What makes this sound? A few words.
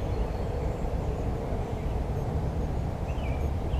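bird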